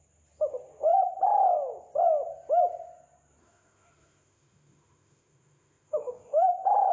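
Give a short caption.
Spotted dove cooing: four phrases of several short coo notes each.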